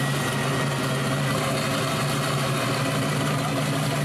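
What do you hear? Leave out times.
A 1960s Chevrolet C10 pickup's engine idling steadily through its dual exhaust.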